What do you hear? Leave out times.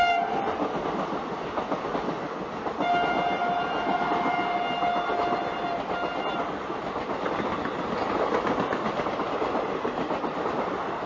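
Indian Railways express train passing close by. Its locomotive's horn sounds as it goes past, the pitch dropping.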